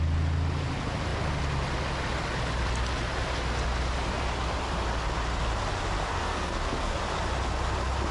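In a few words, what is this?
car engine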